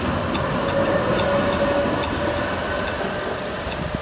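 Electric tram running past close by on the junction's curved tracks, with a rumble and a steady whine that fade as it moves away.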